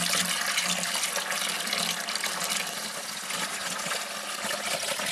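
Water pouring in a steady stream from a plastic jug, held turned sideways, into a plastic bucket already part full, splashing into the water below.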